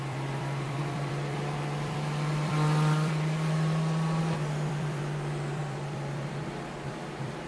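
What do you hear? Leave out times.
Engine of a turbocharged Nissan Sentra GA16DE four-cylinder, heard from inside the cabin while driving.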